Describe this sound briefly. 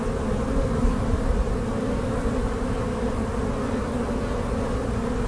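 Honeybees humming: a steady drone of many bees buzzing together, as from a colony.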